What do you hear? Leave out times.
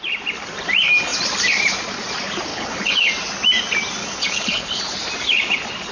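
Birds chirping.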